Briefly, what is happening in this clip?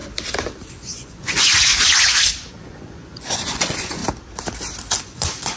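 Origami paper being folded into a crane: irregular rustling and crinkling as the sheet is handled and creased.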